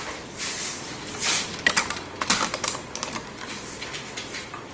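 A few soft swishes, then a quick, irregular run of small clicks and taps for about a second and a half: a person moving about and handling small objects.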